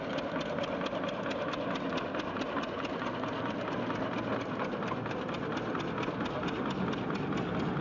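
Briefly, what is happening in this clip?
Small narrow-gauge internal-combustion locomotive engine running steadily with a rapid, even exhaust beat as it hauls a rake of steel skip wagons past at walking pace.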